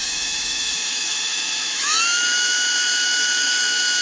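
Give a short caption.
Milwaukee M18 cordless drill running a small bit through a fiberglass deck.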